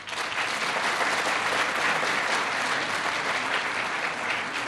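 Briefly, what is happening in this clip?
Audience applauding.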